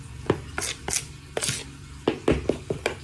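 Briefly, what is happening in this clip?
Metal utensil clinking and scraping against a ceramic bowl as pancake batter is stirred by hand.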